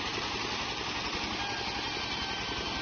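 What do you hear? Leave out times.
Stationary engine of a mobile band sawmill running steadily, driving the band saw.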